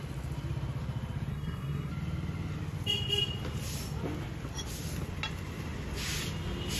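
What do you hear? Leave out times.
Street traffic.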